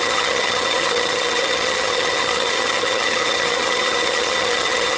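Helicopter in flight: steady engine and rotor noise with a constant whine that does not change.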